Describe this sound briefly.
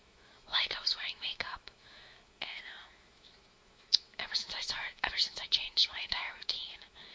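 A woman whispering close to the microphone, talking on and off throughout in short hissy phrases.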